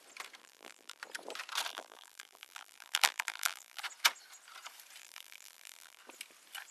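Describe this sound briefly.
Vinyl siding panel being handled and pressed into place, making about four short bursts of rapid clicking, with lighter scattered clicks and rustling in between.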